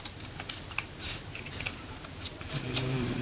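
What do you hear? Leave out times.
Small scissors snipping through thick sketchbook paper: faint, short cuts at irregular intervals as the blades work slowly around a curved eye hole.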